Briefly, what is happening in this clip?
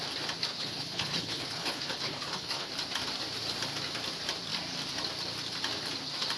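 Heavy rain falling steadily, a dense even patter heard from inside a large hall.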